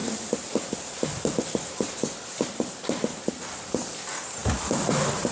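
Whiteboard marker tapping and knocking against the board while characters are written: short, uneven taps about three a second, with a duller knock near the end.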